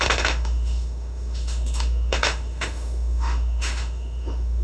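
Light off-camera clicks and taps: a quick run of clicks at the start, then scattered single clicks, the sharpest about two and a half seconds in, over a steady low hum.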